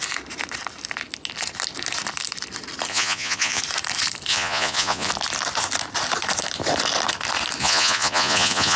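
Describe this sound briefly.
Stiff, old yellowed wrapping paper crinkling and tearing as it is unfolded from around a saw chain, in long stretches of dense crackling.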